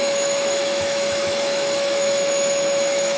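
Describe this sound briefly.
Vacuum cleaner running with a steady whine, its metal wand sucking dirt and dust out of a refrigerator's drip tray and the compartment around the compressor. The whine dips briefly a few times.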